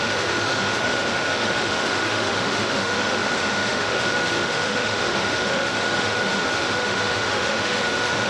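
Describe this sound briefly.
Bandit Beast 2680T horizontal track grinder running, its 540 hp CAT C15 diesel engine at a loud, steady drone with a steady high whine over it.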